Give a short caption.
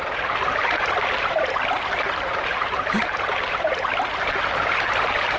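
Flowing stream babbling steadily, with many small trickles and plinks of water.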